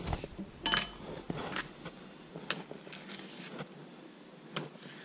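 Kitchen handling sounds: a few scattered sharp knocks and clinks of a knife, dishes and a plastic cutting board as a shark steak is set on the board and sliced. The loudest is a clink with a brief ring about a second in.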